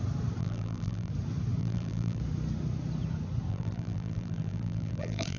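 Steady low rumble, like a running engine, with one short, high squeal that bends in pitch near the end.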